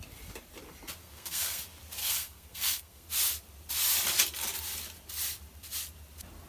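Short straw hand broom sweeping a concrete floor in a string of quick brushing strokes, about half a second apart, with a low steady hum underneath.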